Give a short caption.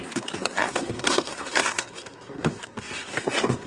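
Plastic shrink-wrap on a trading-card box crinkling and crackling in irregular bursts as the box is handled and the wrap is cut open, with scrapes and light knocks of the cardboard box.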